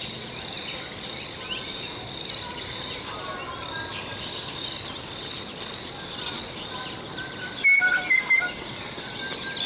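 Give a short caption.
Blue jay calling.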